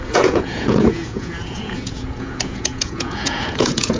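Handling knocks and clicks as a cardboard trading-card box is lifted out of a metal tin and the tin is closed, with two sharper knocks about half a second and a second in. Light ticks follow as a small tool is set against the box to open it.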